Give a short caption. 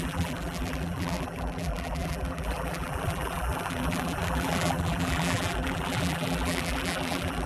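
Ocean surf breaking and washing up on a sandy beach: a steady, unbroken rush of wave noise.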